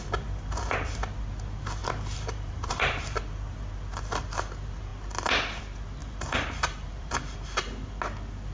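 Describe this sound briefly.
Knife slicing red chillies on a wooden cutting board.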